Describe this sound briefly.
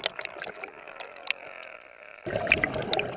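Scuba diver breathing through a regulator underwater.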